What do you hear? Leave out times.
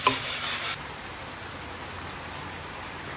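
Vegetables sizzling in a frying pan while a wooden spatula stirs and scrapes them.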